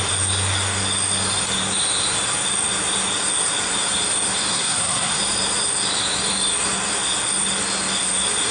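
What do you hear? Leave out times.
Steady background hum and hiss with a thin high whine.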